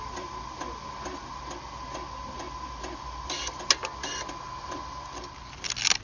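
A small machine running with a steady whine and regular clicking, a little over two clicks a second. The whine cuts out about a second before the end. A few short, sharp crinkling or clattering noises come in the second half.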